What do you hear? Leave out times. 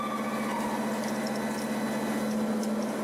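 Face mill on a CNC machine cutting a metal block under flood coolant: a steady whine from the spindle and the cut over a wash of spraying coolant, with faint scattered ticks of chips.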